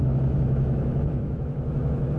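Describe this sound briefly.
Volvo B9TL double-decker bus's diesel engine, heard from inside the bus as it drives, with a steady low engine note and road noise.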